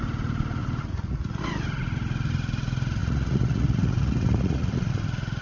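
Motorcycle engine running steadily while riding along the road.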